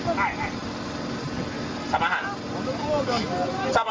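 A man's voice speaking through a public-address microphone, with other voices behind it and a steady low hum underneath.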